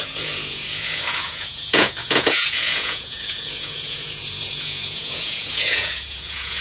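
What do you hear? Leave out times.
Small wired vibrating egg buzzing faintly against a cup of freshly poured mould-making silicone, shaking air bubbles loose from the object being moulded.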